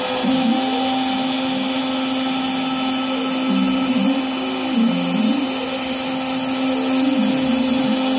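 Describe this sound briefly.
A CNC router's spindle running with a steady high whine while a fine bit carves circular inlay cuts into a block of wood. The tone wavers briefly and irregularly as the cutter moves through the wood.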